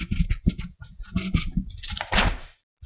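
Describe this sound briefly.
Pen drawing on the paper of a spiral notebook: short, irregular scratching strokes.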